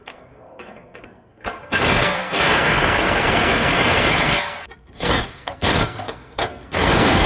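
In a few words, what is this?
impact wrench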